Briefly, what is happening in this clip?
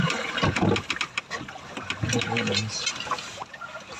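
Irregular knocks and clicks on a small wooden fishing boat while a fisherman hauls on a hooked fish.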